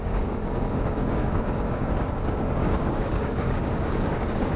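Yamaha MT-07's parallel-twin engine with a Dominator aftermarket exhaust running steadily at motorway cruising speed, around 125 km/h, mixed with wind rushing over the microphone.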